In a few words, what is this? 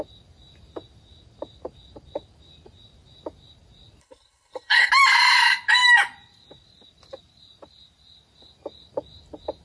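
rooster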